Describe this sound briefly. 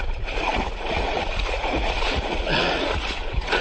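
Handling noise on a DJI Osmo Action 4 camera's microphone as the camera is swung about: a loud, muffled rumble broken by many irregular low thumps.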